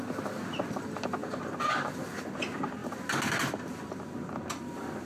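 Cabin running noise of a 115-series electric train: a steady rumble with light rail clicks, broken by two short, louder bursts of noise about one and a half and three and a half seconds in.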